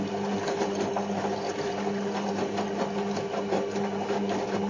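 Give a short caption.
Hoover Optima OPH714D front-loading washing machine tumbling a wet load of towels in its rinse: a steady motor hum with water sloshing in the drum.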